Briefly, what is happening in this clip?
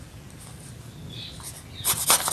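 Pencil scratching on paper in faint, quick sketching strokes.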